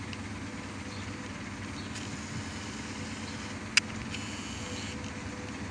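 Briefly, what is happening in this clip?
Steady low electrical hum of electric trains at a station platform, with a faint higher tone held throughout.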